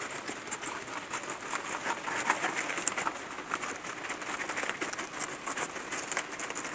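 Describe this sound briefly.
Guinea pigs munching fresh vegetables and shuffling through hay and wood-shaving bedding: a faint, steady crackle of many small crunches and rustles.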